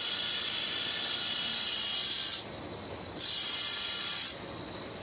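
Grinder with a thin cut-off disc cutting grooves into a steel vise-jaw plate: a loud, hissing grind for about two and a half seconds, a short drop as the disc eases off, then a second shorter cut a little past the middle.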